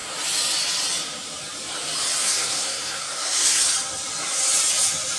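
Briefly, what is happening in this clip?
Narrow-gauge steam locomotive pulling away, hissing steam with its cylinder drain cocks open.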